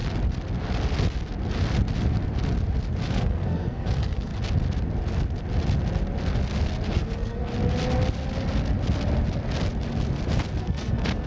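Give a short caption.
Wind buffeting the microphone.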